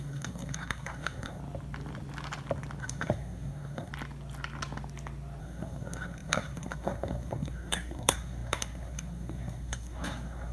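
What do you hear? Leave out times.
A kitten crunching dry cat kibble.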